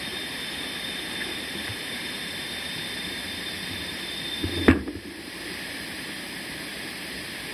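Mountain bike rolling along a rocky dirt forest trail: a steady rushing hiss of wind and tyres, with one sharp knock a little past halfway, where a thin high whine cuts off.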